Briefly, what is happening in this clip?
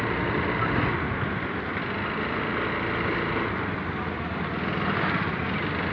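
Motor scooter being ridden along a road.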